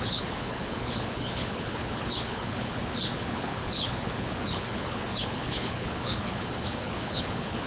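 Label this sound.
sparrow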